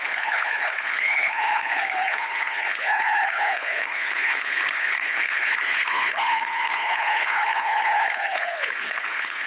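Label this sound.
audience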